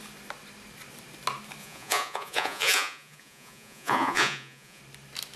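Craft supplies being handled and set down on a tabletop: a series of light taps and clicks, with a sharper clack about four and a half seconds in.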